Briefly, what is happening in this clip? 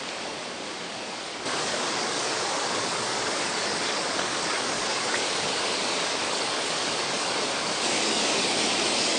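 Steady rushing of a large waterfall, the Pliva falls at Jajce.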